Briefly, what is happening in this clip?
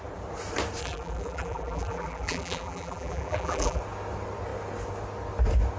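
Irregular light clicks and knocks of handling.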